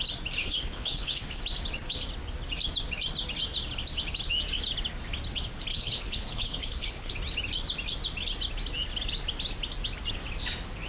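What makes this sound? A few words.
birds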